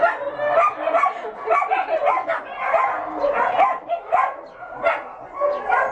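Dogs barking and yipping, many short calls overlapping without a break.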